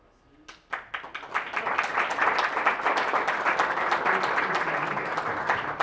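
Audience applauding: many hands clapping, starting suddenly about half a second in after a brief quiet and going on steadily.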